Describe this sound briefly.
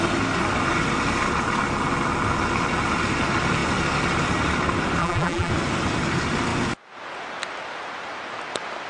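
Steady running noise of a vehicle travelling along a snowy road.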